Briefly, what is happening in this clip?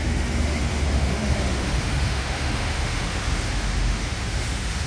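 Rain and city traffic on a wet street: a steady hiss of rain and tyres on wet asphalt over a continuous low rumble.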